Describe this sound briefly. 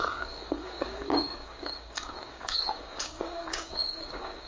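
Close-up eating sounds of fried fish being chewed, with sharp lip smacks and wet chewing clicks at irregular intervals.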